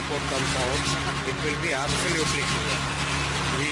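A steady low engine hum running without change, under scattered voices of the surrounding crowd.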